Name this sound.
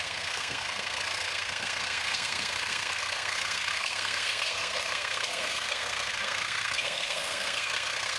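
tractor engine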